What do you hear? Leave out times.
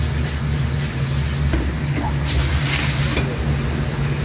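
Restaurant kitchen noise: a steady low hum with occasional light clinks and taps of dishes and utensils, a few at a time.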